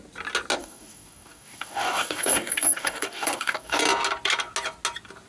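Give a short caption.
Clicks and metallic clatter from handling a metal pencil case and pulling caps off small cosmetic tubes, in several bursts separated by quiet gaps.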